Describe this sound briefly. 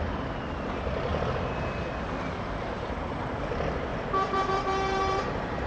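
Truck horn sounding over the steady rumble of lorry engines.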